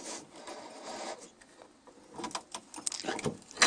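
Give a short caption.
Wrench on the brass compression nut of a dishwasher supply hose at an under-sink angle stop valve, working the nut loose: scattered metallic clicks and knocks.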